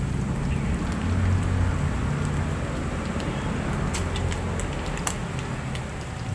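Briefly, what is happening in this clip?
Pork belly pieces frying in a metal pan, a steady sizzle over a low rumble, with a few sharp clicks and scrapes of a metal spatula against the pan as the pieces are turned.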